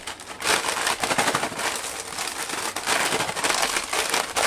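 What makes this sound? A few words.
plastic packet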